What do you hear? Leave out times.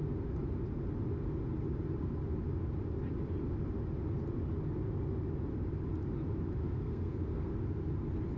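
Steady cabin noise inside an Airbus A220 in flight: a deep, even drone from its Pratt & Whitney PW1500G geared turbofan engines and the airflow past the fuselage, with a faint steady tone above it.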